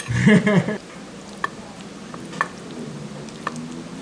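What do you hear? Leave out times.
A wooden spoon spreads soft cooked eggplant and onion around a ceramic baking dish, with a few sharp clicks of spoon against dish.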